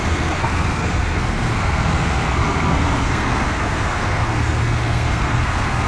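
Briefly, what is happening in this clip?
Steady low rumble of motor traffic.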